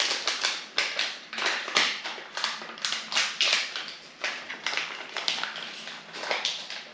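Small sachet of instant lemon tea being handled and opened by hand: its packaging crinkles and crackles in a fast, irregular run.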